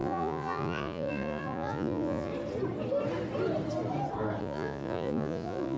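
Indistinct chatter of many children's voices, with no single voice standing out.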